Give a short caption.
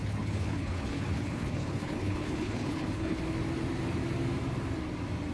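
Diesel intercity bus running on the road: a steady low engine rumble with road noise.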